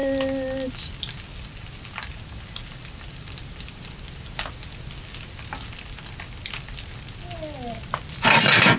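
Battered fish frying in a pan of hot oil: faint scattered crackling, then a loud half-second burst of sizzling near the end.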